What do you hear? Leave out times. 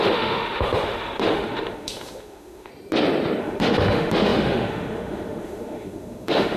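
Aerial firework shells bursting: about nine sharp bangs, some in quick pairs, each fading away slowly.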